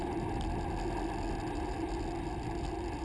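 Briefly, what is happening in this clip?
Bicycle coasting downhill on pavement: wind rushing over the camera microphone and the tyres humming on the asphalt.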